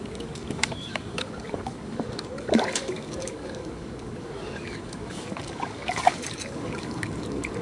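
A hooked fish splashing at the surface of a pond: sharp splashes about a second in and a bigger burst of splashing near three seconds. A landing net then goes into the water, with more splashing around six seconds.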